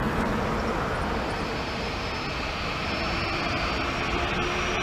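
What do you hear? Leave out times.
Boeing 787 Dreamliner jet engines.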